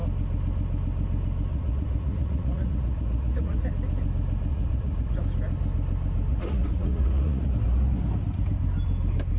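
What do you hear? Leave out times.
Truck engine idling, heard from inside the cab.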